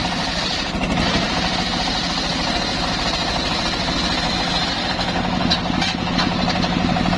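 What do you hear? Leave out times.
Homemade engine-driven table circular saw ripping a mahogany log lengthwise: the machine runs steadily under load, with a steady high-pitched cutting sound from the blade in the wood.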